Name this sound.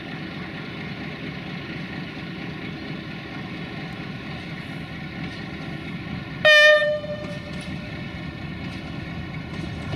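diesel railcar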